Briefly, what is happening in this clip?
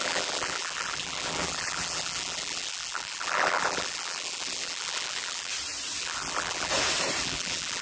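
Skis swishing and scraping over packed snow through a run of turns, with wind rushing on the microphone. The noise swells with each turn, with three louder, sharper scrapes along the way.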